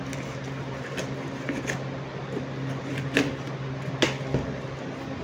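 Clear plastic stretch wrap on a cardboard box crinkling and crackling as it is handled and pulled away, with a few sharp snaps, the loudest about three and four seconds in. A steady low hum lies underneath.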